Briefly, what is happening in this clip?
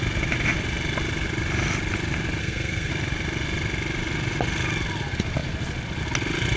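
Dirt bike engine idling steadily while the bike stands still.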